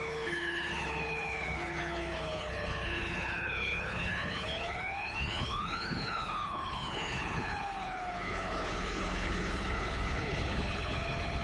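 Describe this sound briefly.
Fire truck sirens on a passing convoy: a slow wail that rises and falls in pitch.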